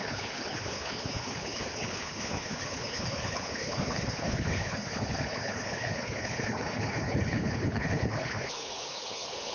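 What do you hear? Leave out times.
Lake water pouring over the concrete overflow edges of a dam into a square drop shaft, a steady rushing spill.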